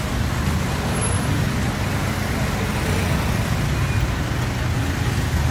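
Street traffic ambience: a steady low rumble of passing and idling vehicles.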